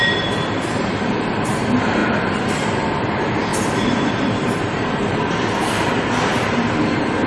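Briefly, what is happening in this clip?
Steady background noise of a gym.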